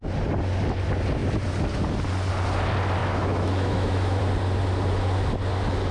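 Yamaha 115 outboard motor running steadily at speed, with the rush of the boat's wake and wind buffeting the microphone. A constant low hum sits under a loud, even hiss.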